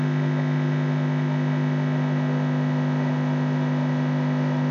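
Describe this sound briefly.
Steady electrical hum with many evenly spaced tones stacked above it, the background of the narration recording.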